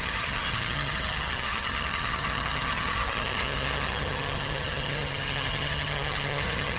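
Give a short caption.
Vauxhall Corsa engine running at low revs while the car reverses slowly, heard as a steady low hum inside the cabin.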